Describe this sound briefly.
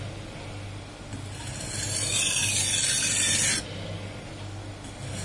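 Masutani VG10 Damascus nakiri blade being sharpened on a wet whetstone, the steel scraping back and forth across the stone in a gritty rasp.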